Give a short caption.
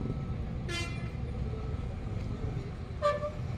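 Buses idling and moving with a steady engine rumble, broken by a few short horn toots.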